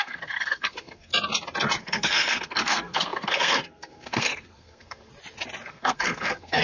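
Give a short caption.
Workshop metalworking sounds cut together in short pieces.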